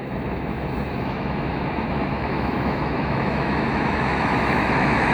Soundscapes > Urban
voice 14 14-11-2025 car
Car, CarInTampere, vehicle